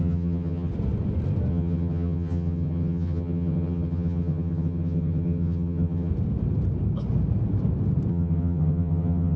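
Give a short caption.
Steady low cabin rumble of a jet airliner rolling on the ground after landing, engine noise and runway rumble heard from inside the cabin, with a few faint rattles.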